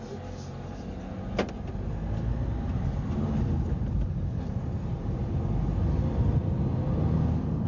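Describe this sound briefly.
Car engine and tyre noise heard from inside the car as it is driven along a road.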